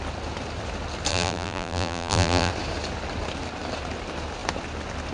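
Steady rain falling on forest foliage, with two short bursts of rustling about a second and two and a half seconds in, and a single sharp tick near the end.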